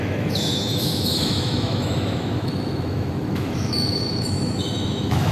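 A volleyball thudding three times, bounced or struck, over a steady rushing background noise; the last thud comes near the end as the ball is put into play.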